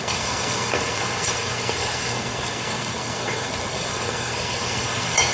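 Yuca chips deep-frying in a pot of canola oil at 350 °F, a steady rain-like sizzle. A brief clatter of sharp knocks near the end.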